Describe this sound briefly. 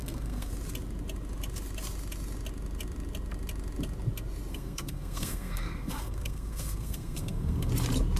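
Inside a car driving slowly: a steady low engine and road rumble, with frequent small rattles and clicks like jangling keys.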